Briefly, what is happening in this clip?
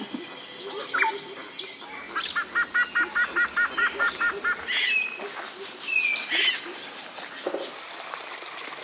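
Forest ambience: a steady high insect drone.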